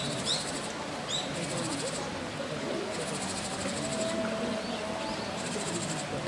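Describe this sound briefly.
Shallow mountain stream running steadily over rocks.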